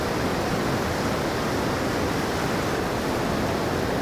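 A fast mountain river rushing over rocks in white-water rapids: a loud, steady roar of water.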